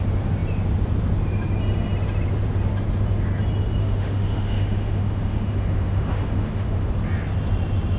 General city ambiance recorded from the flat roof of the very interesting old mosque in Delhi.
New Delhi, Delhi, India